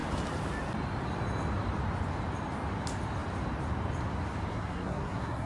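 Steady low rumble of city background noise, like traffic or a running vehicle, with a faint tick near the middle.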